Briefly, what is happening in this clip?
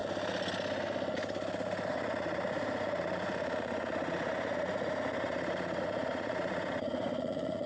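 Electric motor spinning an abrasive wheel, with small steel scale parts pressed against it: a steady hum under a hissing grind.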